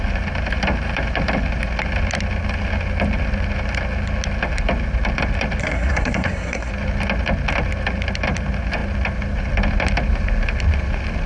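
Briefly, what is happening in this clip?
Land Rover Discovery 300Tdi's four-cylinder turbo-diesel engine running as the truck crawls over a rough muddy track.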